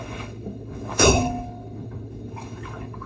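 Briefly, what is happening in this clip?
Milk pouring from a plastic gallon jug into a glass measuring cup, a faint trickling with a few soft splashes.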